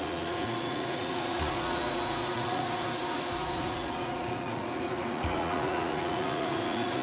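Foredom flex-shaft rotary tool running steadily with a steady whine, its carbide burr grinding into a white cedar decoy head.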